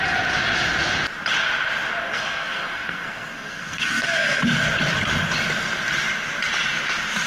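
Ice hockey play: skates scraping on the ice under a steady rink hiss, with several sharp clacks of sticks and puck, the loudest about four and a half seconds in.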